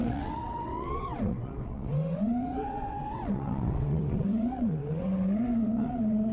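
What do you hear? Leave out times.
FPV freestyle quadcopter's brushless motors and propellers whining as the throttle is worked.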